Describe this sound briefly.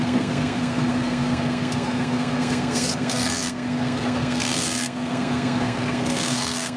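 Tools scraping and rubbing on the metal parts of a wheel loader's wheel hub, over a steady low hum.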